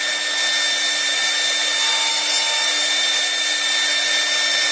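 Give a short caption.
CNC router spindle running steadily while it carves a 3D relief into a wooden panel: a constant whine with an even hiss of cutting.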